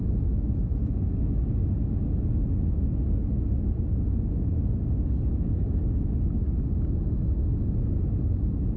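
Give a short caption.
Steady, low rumble of jet engines and rushing air heard inside the cabin of an Airbus A320-family airliner during its descent.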